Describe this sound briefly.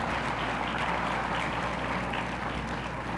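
Banquet audience applauding an announcement, the clapping slowly dying away.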